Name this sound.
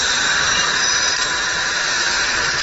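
traffic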